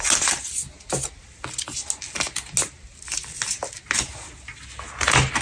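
Photocards being handled and slid into clear plastic binder sleeve pockets: soft, scattered crinkling and clicking of the plastic pages. A louder rustle comes about four and a half seconds in as a binder page is turned.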